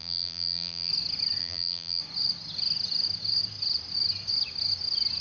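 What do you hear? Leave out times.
Crickets singing: a steady, fast-pulsing chirping that never lets up, which the uploader takes for European mole crickets.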